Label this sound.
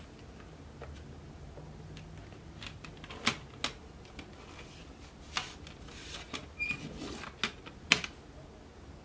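plastic wrapping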